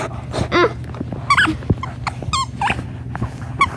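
A dog giving short, high whines and yips, about five of them spread across a few seconds, with their pitch bending down and up.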